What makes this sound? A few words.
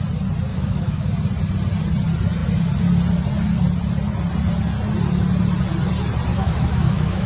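rumble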